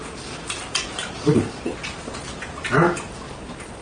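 Wet chewing and lip-smacking clicks from people eating by hand, with a short hum about one and a half seconds in and a louder brief vocal sound about three seconds in.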